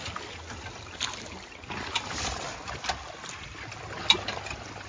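Rowing boat crossing a river under manual effort: water moving around the hull under a steady low rumble, with sharp knocks roughly once a second.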